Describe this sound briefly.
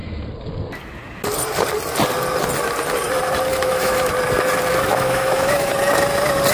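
Electric drive motor and gearbox of a scale RC rock crawler whining steadily as it drives over dirt.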